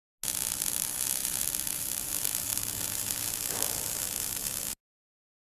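Steady hiss of recording noise with a faint low hum. It switches on abruptly about half a second in and cuts off just as abruptly about a second before the end, with dead silence on either side.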